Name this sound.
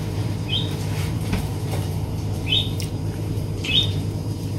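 bird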